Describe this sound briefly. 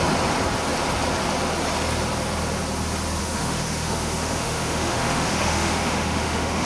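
Wind and rushing sea on a yacht under sail, with wind buffeting the microphone and the wash surging and easing.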